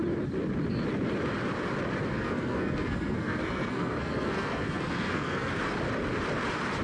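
Tour boat under way on the river: its engine and wind over the microphone make a steady rushing noise that drops away near the end.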